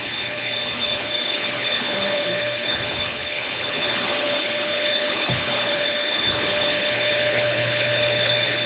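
A small corded bagless stick vacuum cleaner running steadily, a constant whine over the rush of its motor and airflow.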